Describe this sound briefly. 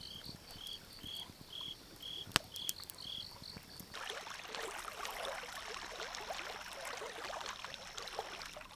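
Night insects chirping in evenly repeated high pulses.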